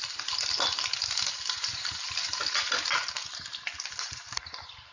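Chopped onions sizzling in hot vegetable oil in a metal kadhai, stirred with a perforated metal spoon that clicks and scrapes against the pan a few times. The sizzle dies down near the end.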